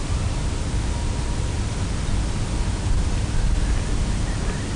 Three owl calls ... tawny ... little ... barn ... open lavalier mics clipped to hedgerow ... bird calls from ... curlew ... pheasant ... skylark ... redwing ... blackbird ... some background noise ... tawny calling first ... later has an altercation with little owl ... barn owl right at the end of track ... lots of space between the sounds ...
Malton, UK